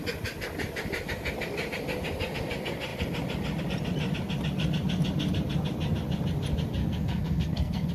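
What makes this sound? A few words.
steam locomotive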